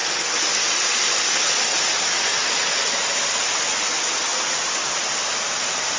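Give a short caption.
Rocky mountain trout stream running over boulders and a small cascade: a steady, even rush of water.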